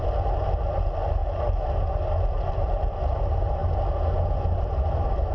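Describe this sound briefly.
Steady wind rush and road rumble picked up by a handlebar-mounted camera on a road bike riding along a paved road, a constant low rumble with a mid-pitched hum over it.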